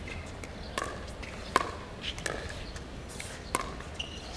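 Pickleball paddles hitting the ball back and forth in a rally, sharp pops about once a second.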